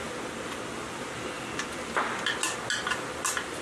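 A handful of light metallic clinks and taps, about six within a second and a half starting around two seconds in, as a screwdriver and small parts knock against the metal tank on top of a small diesel engine being reassembled. A steady hiss runs underneath.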